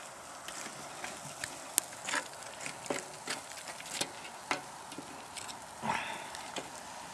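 Charcoal grill crackling: irregular sharp pops and clicks from the glowing coals and chicken cooking over them, over a steady low hiss, with a short rushing sound about five and a half seconds in.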